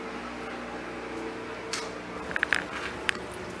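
Washer and dryer running: a steady machine hum, with a few light clicks in the second half.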